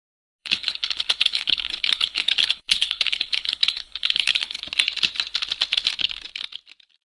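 Fast typing on a laptop keyboard: a rapid, uneven run of key clicks that starts about a second in, breaks off briefly near the middle and stops near the end.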